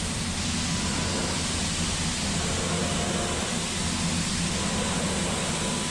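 Heller CP 6000 five-axis machining center finish-milling a pump housing with a small tapered end mill: a steady, even hiss of the spindle and cut with a faint whine in it.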